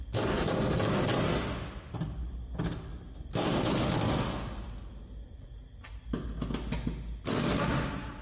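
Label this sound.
impact wrench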